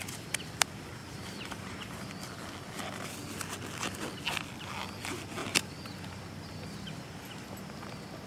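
Scattered rustling and handling noise with a few sharp clicks, over a faint steady low hum.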